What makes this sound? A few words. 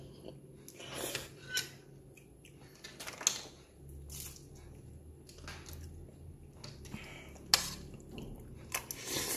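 fork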